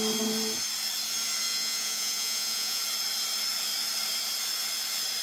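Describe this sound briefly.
A repaired 40-volt brushed DC motor from a Lynxx pole saw running free on a bench power supply after a broken brush was fixed, with a steady high whine.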